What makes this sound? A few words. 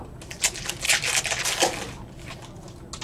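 card pack wrapper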